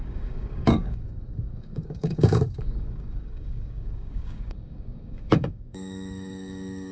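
Road rumble inside a moving car's cabin, with a few sharp thumps and knocks, the loudest about two seconds in. Near the end the rumble gives way to a steady held chord of many pitches.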